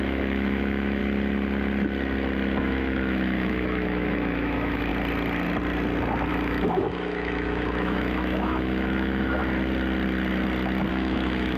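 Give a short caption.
Stock garden tractor engine pulling a stoneboat under load.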